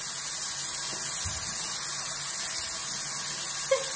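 Bathroom sink tap running steadily. A short pitched blip sounds near the end.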